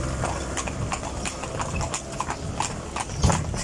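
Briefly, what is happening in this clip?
Hooves of a pair of carriage horses clip-clopping on an asphalt street, a quick uneven run of sharp clacks.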